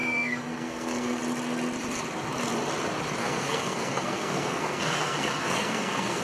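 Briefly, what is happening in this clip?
Engines of old pre-1975 banger racing cars running on a shale track, with a steady low drone in the first part.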